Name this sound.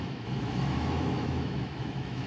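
truck engine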